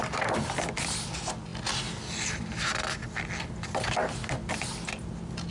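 Pages of a K-pop album photobook being turned by hand: paper sliding and rustling, with a few soft taps and one longer swish about halfway through.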